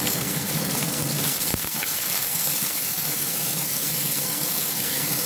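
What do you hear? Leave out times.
Chicken and pork pieces sizzling in an oiled wok, with a metal spatula stirring and scraping them against the pan. A steady low hum runs underneath.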